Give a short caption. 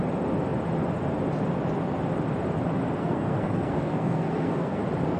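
Steady, even rushing noise of airport background, from distant aircraft engines running. No siren tone rises or falls through it.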